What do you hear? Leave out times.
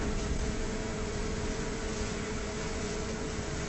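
2009 Gillig Advantage transit bus, with a Cummins ISL diesel and Allison B400R transmission, cruising, heard from inside the bus. A steady drivetrain howl holds one pitch over the engine drone and road noise, with occasional knocks from the body.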